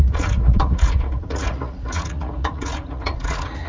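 Ratchet wrench clicking in repeated short strokes as it is worked back and forth on the oil drain plug of a 1994 Ford Bronco, loosening the plug to drain the oil.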